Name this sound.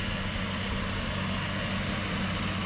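tractor engine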